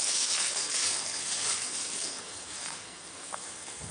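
Footsteps crunching through dry grass on a stony path, with some rustling, growing steadily fainter as the walker moves away.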